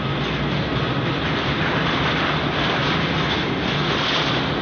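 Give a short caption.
Steady mechanical drone of an airliner under tow by a towbarless aircraft tug.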